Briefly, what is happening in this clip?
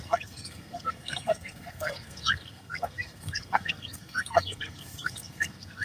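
Grey francolin chicks chirping: many short, high-pitched chirps scattered all through.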